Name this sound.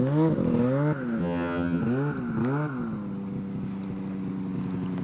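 snowmobile engine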